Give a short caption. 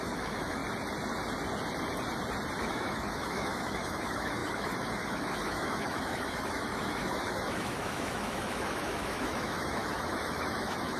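Steady rushing of a fast-flowing creek: an even hiss of moving water that never breaks.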